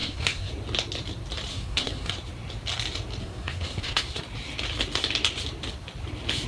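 A sheet of paper being folded and creased by hand into a paper airplane: irregular rustling and crinkling with many short crackles as the folds are pressed down.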